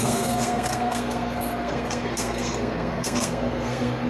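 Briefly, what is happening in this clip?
A steady low electrical or ventilation hum in a small room, broken by several short, high scratchy noises.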